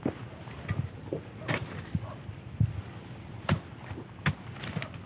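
Metal spade chopping into dry clay soil to dig out a burrow: a series of irregular sharp strikes, roughly a second apart, with crumbling earth between them.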